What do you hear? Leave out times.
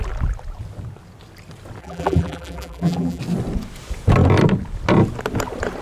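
Canoe being paddled: wooden paddle strokes pulling through lake water.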